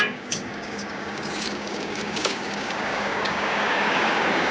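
Motor-driven sugarcane juice crusher running, with a few sharp cracks in the first second as cane splinters between the rollers, then a steady grinding that slowly grows louder.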